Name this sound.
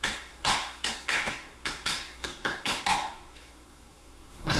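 belly slapping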